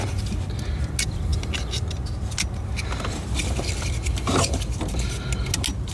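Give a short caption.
Scattered sharp plastic clicks and taps as a replacement blower motor resistor is handled and fitted into its wiring connector.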